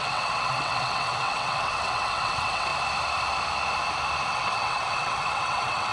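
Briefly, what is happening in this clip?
A steady hiss of background noise with several faint, steady high tones running through it and no distinct knocks or other events.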